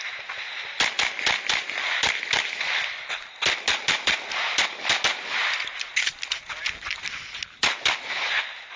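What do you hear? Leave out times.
Rapid pistol fire from a race pistol with a red-dot sight.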